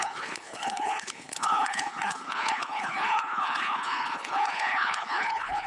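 Excited, rapid shouting during a horse race, one call after another rising and falling in pitch, over scattered sharp clicks.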